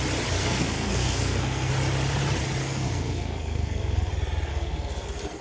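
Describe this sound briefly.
Honda trail motorcycle's engine running as the bike rides through shallow floodwater, with water splashing under the wheels.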